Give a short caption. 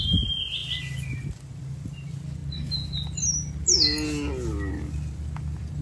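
Cows in a grazing herd mooing.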